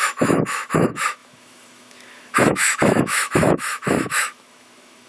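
A person huffing out quick, breathy puffs of air, like panting or snorting: a run of about five, then a second run of about five starting roughly two seconds in.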